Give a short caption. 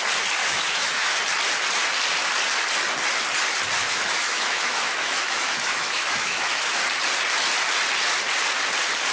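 Theatre audience applauding steadily.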